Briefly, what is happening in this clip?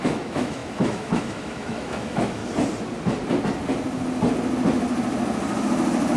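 JR 205 series electric train arriving at the station, its wheels clicking over the rail joints and growing louder as it nears.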